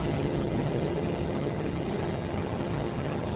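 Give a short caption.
Ocean surf breaking and washing up a sandy beach: a continuous rush of water that swells and eases as each set of waves comes in.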